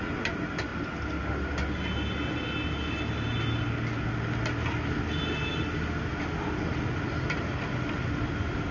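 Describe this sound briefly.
Pakodas deep-frying in a large iron kadhai of hot oil, a steady sizzle, with a few sharp clinks of the metal skimmer against the pan. Steady road-traffic rumble runs underneath, with a few short high tones.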